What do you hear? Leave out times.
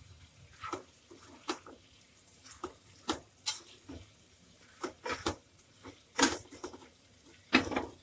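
A spatula stirring and scraping chunks of cooked pumpkin curry around a nonstick kadhai, making irregular scrapes and knocks.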